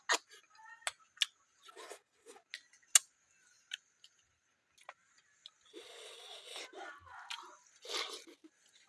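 Close-up eating sounds of a person chewing and sucking cooked snails from their shells, with many short sharp clicks of shells being handled, and a longer stretch of rough noise about two-thirds of the way through.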